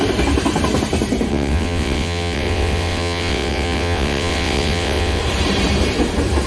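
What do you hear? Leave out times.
Freight train of crude-oil tank cars rolling past: a steady, loud rumble of steel wheels on rail with the clickety-clack of wheels over rail joints.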